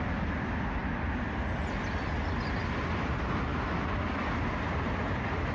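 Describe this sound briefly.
Airbus A380's four jet engines at takeoff thrust.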